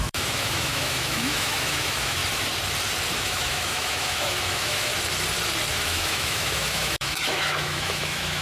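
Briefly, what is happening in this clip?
Pork ribs and pineapple chunks sizzling steadily in a wok while being stir-fried, with a metal spatula knocking and scraping against the pan a few times.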